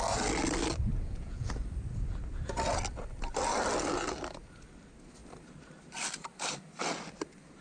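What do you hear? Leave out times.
Steel trowel scraping and spreading wet cement mortar along the tops of concrete foundation blocks.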